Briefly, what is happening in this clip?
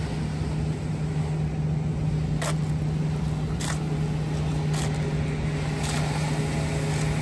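A steady low engine hum, like an idling vehicle, runs throughout.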